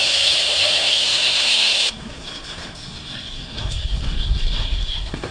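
High-pressure lance at a self-service car wash spraying, a steady loud hiss that cuts off abruptly about two seconds in. A quieter low rumble follows toward the end.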